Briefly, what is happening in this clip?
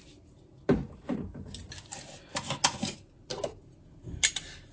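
A metal spoon clinking and scraping in jars and against a ceramic mug, with knocks as a plastic jar lid is twisted off and set down, while a cup of instant coffee is made.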